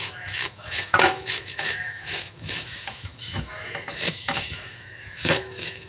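Short, irregular scratches and clicks of a small plastic brush being worked over the toes and toenails, with two sharp knocks, about a second in and again near the end.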